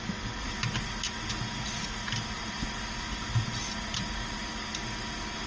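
Metal parts of a disassembled Smith Corona electric typewriter's key mechanism clicking and rattling as it is handled and turned over: a string of scattered sharp clicks with a couple of short scraping rustles.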